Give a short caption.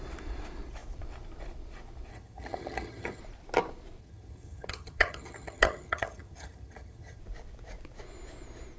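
Screwdriver backing out the four small screws of a Sensus R275 gas meter's index cover: faint scraping and scattered small clicks.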